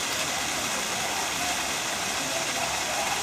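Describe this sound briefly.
Steady rushing background noise with faint distant human voices.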